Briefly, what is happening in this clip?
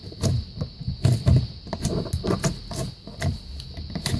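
Clear orange glitter slime being poked and pressed by fingers, giving irregular small clicks and soft sticky thuds.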